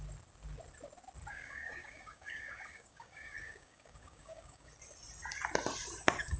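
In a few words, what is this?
vegetation rustling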